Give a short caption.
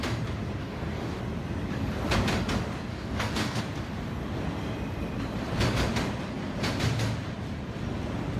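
Freight train of autorack cars rolling past with a steady rumble and a regular clickety-clack of steel wheels over rail joints. The clicks come in close pairs as each truck's axles cross.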